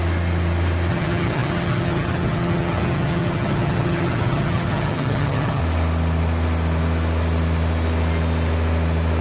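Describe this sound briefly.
Large sawmill band saw running steadily while it cuts through a big log: a constant low hum with a faint regular pulse.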